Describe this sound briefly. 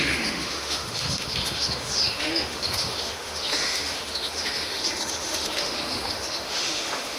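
Birds chirping and twittering in many short, high calls, over a low, steady rumble.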